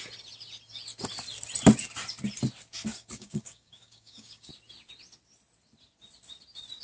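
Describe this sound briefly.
Yellow Labrador puppy panting and mouthing a rubber flying disc and ball up close, with scattered knocks of the toys.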